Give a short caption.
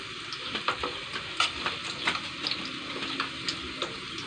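Banana slices frying in oil in a nonstick pan: a steady sizzle, with light clicks of a metal spoon against the pan as the slices are turned and lifted out.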